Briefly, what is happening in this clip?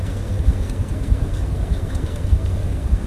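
Steady low rumble of road traffic, with faint scattered ticks above it.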